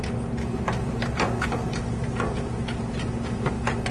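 Irregular crackling and ticking from a small charcoal fire loaded with juice-soaked apple wood chips, which are starting to smolder. The sharp pops come several a second at uneven spacing.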